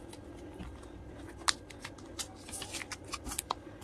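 Photocards being handled and slid into clear plastic binder sleeves: faint, scattered ticks and crinkles of plastic, with a sharper tick about one and a half seconds in and another near the end.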